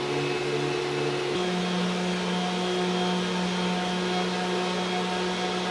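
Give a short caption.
Random orbital sander with a dust-extraction hose running steadily on a hardwood chessboard.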